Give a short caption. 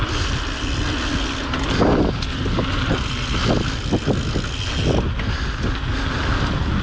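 Wind buffeting the microphone over a steady rumble, broken by frequent short knocks and rattles.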